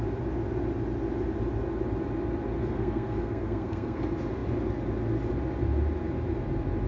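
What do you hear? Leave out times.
Double-decker bus heard from inside its upper deck: a steady engine drone with road rumble, and a deep low rumble that swells louder several times.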